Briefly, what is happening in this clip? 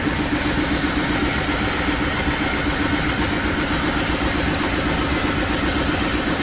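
Yanmar marine diesel running steadily at idle on its first run of the season.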